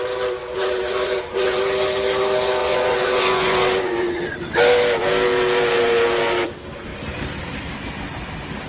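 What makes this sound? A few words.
train whistle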